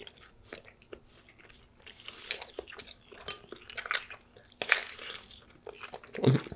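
Close-miked chewing of a bacon-and-leek alfredo pizza: crisp crust crunching and wet mouth sounds in quick, irregular clicks, with a louder crunch about four and a half seconds in.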